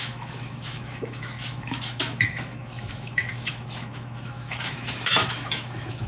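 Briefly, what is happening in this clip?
Chopsticks and forks clicking and scraping against ceramic bowls, with noodles being slurped, as several people eat quickly. The clicks come irregularly over a steady low hum.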